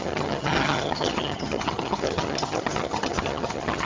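Shod hooves of two walking horses on a gravel road: an uneven, continuous run of clops and crunches. There is a brief louder rush of noise just under a second in.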